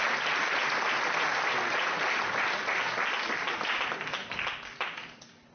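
Theatre audience applauding, the clapping dying away about four and a half seconds in, with a single knock as it fades.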